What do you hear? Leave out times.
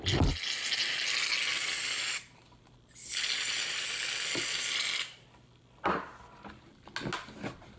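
Aerosol can of shaving cream spraying into a plastic bowl in three long hissing bursts.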